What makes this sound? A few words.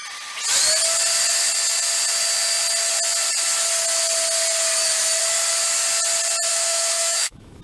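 table saw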